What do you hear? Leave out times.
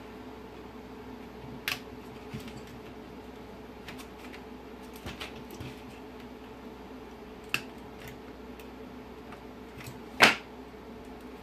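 Scattered small clicks and taps of pliers and fingers working the catches on the metal display cages of an Audi TT instrument cluster's circuit board.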